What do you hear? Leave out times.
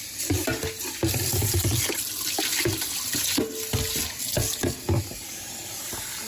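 Kitchen tap running into a plastic pitcher in a stainless steel sink, filling it with water.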